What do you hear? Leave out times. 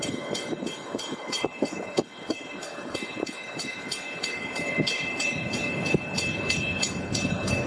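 Railroad grade-crossing signal bells ringing continuously with the gates down, several bells overlapping in a fast, even clang. They include a Western-Cullen-Hayes mechanical bell.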